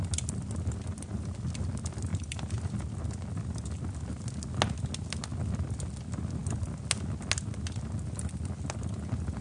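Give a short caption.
Wood fire burning in a fireplace: a steady low rumble of flames with scattered sharp crackles and pops.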